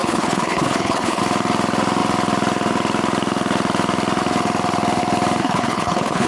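Small single-cylinder gasoline engine of a re-powered Whipper walk-behind mower running steadily at a constant speed while mowing, with a thin steady whine over it.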